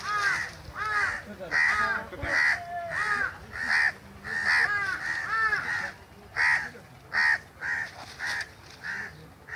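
House crows cawing harshly and repeatedly, about two calls a second, around a fallen crow: the noisy gathering, called a crow "meeting", that forms over a dead or injured crow.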